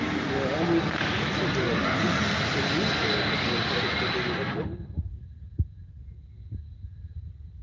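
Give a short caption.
Sports-hall ambience at a power wheelchair football match.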